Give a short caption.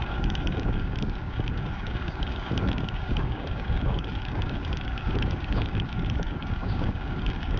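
Strong wind buffeting the microphone of a camera on a moving bicycle, a loud steady rush with many light clicks and rattles from the ride.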